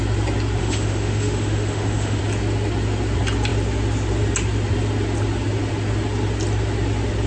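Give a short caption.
Close-up eating sounds: wet chewing and mouth noises, with a few sharp clicks of a fork against a plate, over a steady low hum.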